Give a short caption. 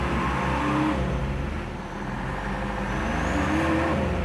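Diesel dump-truck engines working hard under the load of an overloaded truck being towed, revving up and down in pitch.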